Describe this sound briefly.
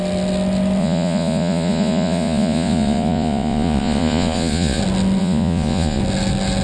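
Onboard sound of a Lola Mk1's Coventry Climax four-cylinder engine pulling at steady part-throttle, with wind and road rush over the open cockpit.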